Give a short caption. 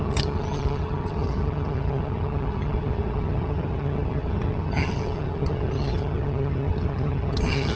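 Hands at work fitting a dash cam to a car windshield.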